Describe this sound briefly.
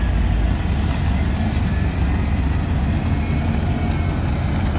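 A 2001 Chevrolet K2500 pickup's engine running steadily, a continuous low rumble, with a few clicks early on.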